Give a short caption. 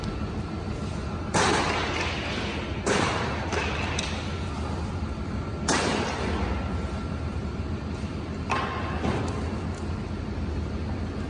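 Steady low running of the truck and the dump trailer's hydraulics, with several loud bangs and crashes of heavy debris echoing off the walls of a large metal building, about five of them spread over the span.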